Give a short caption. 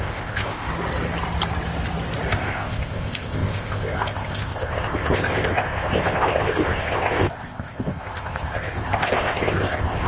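Steady outdoor noise of wind and water, with a constant low rumble and irregular swells.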